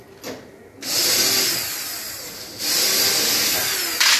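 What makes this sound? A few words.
drill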